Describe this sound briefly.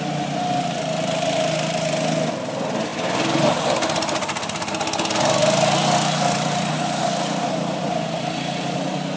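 Small petrol engine of a Gemini off-road buggy running as it is driven.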